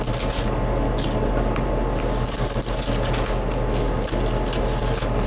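Thin Bible pages being leafed through: several separate bursts of crisp paper rustling and flicking.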